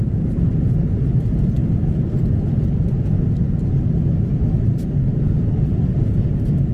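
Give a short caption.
Steady rumble of jet engines and rushing air inside a Boeing 777 cabin in flight.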